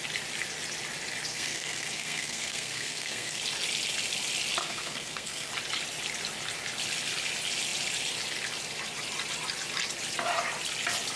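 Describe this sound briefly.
Tap water running steadily from a flexible metal faucet hose and splashing onto a whole fish and a wooden cutting board as the fish is rinsed. A few sharp knocks cut through it.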